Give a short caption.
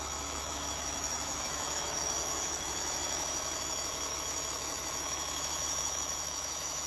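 Renault Kerax tipper truck's diesel engine idling steadily, heard close up in the open engine bay with the cab tilted forward.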